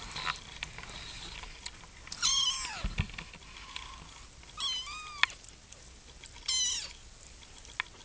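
Three-week-old Siamese kittens mewing: three short, high-pitched mews a couple of seconds apart, the first falling in pitch, with a soft bump and faint scuffling as they move about.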